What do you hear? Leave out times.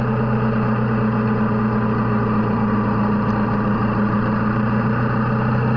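Yamaha XTZ125's single-cylinder four-stroke engine, through its newly replaced muffler, running steadily while riding, with small rises and dips in pitch.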